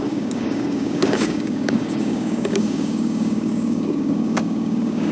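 Boat outboard motor running at a steady pitch, with a few light clicks over it.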